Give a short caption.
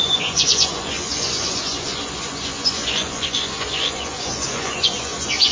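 Insects droning steadily at a high pitch.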